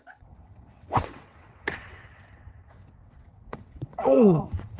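Two sharp whip-like strikes, about a second apart, then a short falling vocal cry near the end.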